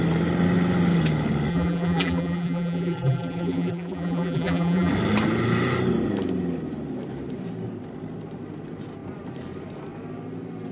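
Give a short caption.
An off-road vehicle's engine revs hard as it labours through deep snow. The engine note rises and falls several times as the driver works the throttle.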